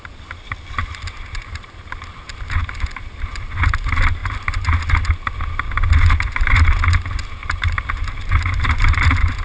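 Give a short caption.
Wind buffeting the microphone of a camera on a mountain bike riding fast down a rough dirt trail, a gusty low rumble, mixed with the bike and tyres rattling and knocking over rocks and ruts.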